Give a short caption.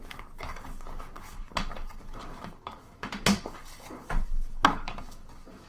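Hands opening a cardboard box of hockey cards and handling the packs and cards inside.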